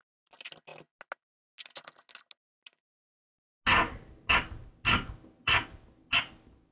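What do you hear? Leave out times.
Instant lottery scratch tickets being handled and scratched off.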